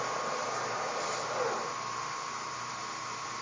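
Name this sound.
lathe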